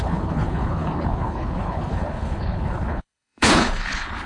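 Wind rushing on the microphone over outdoor river ambience, cut off abruptly. After a short silence comes a sudden loud boom that fades away over about a second.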